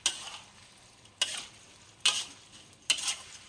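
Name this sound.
wok spatula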